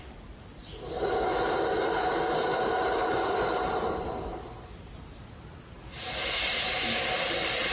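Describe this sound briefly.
A man's slow, even, deliberate yoga breathing, faintly heard.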